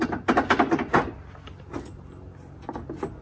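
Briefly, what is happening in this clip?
Old steel band blade being worked off the band wheels of a Norwood HD36 sawmill: irregular metallic clicks, knocks and rattles as the blade and covers are handled, busiest in a few clusters.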